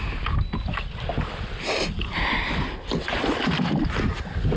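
A hooked fish thrashing and splashing at the water's surface beside a boat while it is reeled in, with a sharp rush of splash about two seconds in and scattered clicks. Wind buffets the microphone throughout.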